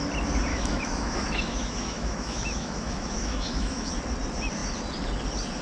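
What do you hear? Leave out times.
Steady high-pitched insect chorus.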